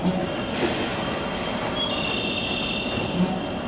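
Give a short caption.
Stationary 113 series electric train idling at a platform with its equipment running: a steady hum.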